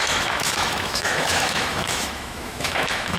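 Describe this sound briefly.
Fabric skin of an ultralight's vertical stabilizer rustling and crinkling as it is handled, with a few sharp clicks and taps.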